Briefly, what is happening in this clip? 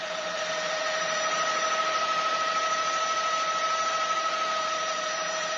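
Helicopter in flight heard from inside the cabin: a steady high whine with overtones over an even hiss of engine and air.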